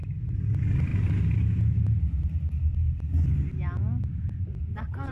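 A steady low rumble, with a swell of rushing noise about a half to one and a half seconds in and a voice briefly near the end.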